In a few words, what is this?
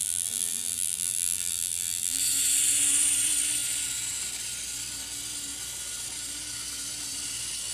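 model bus motor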